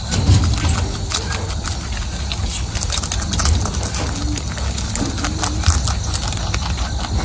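Rabbits chewing fresh dandelion greens close to the microphone: a rapid, uneven run of crisp little crunching clicks.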